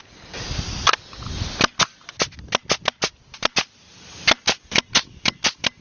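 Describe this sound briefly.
Nail gun firing, sharp cracking shots: a few scattered ones.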